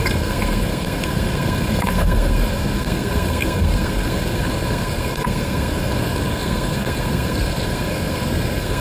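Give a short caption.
Occasional sharp clicks and knocks of fishing gear handled in a kayak, about five over the stretch.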